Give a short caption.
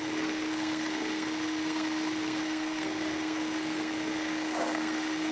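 Upright vacuum cleaner running steadily through its hose attachment: a constant motor whine over the rush of air.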